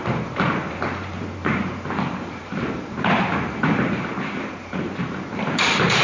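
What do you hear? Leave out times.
Fencers' footsteps and stamps on a hard floor during a bout: a run of irregular thuds and taps.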